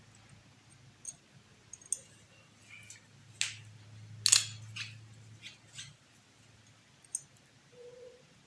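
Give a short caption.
Scattered light clicks and taps as a thin wooden stick works soil and small stones in a glass mug planter.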